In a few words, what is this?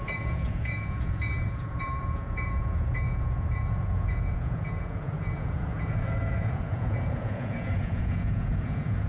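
semi truck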